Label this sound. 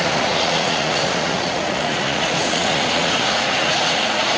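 turboprop engine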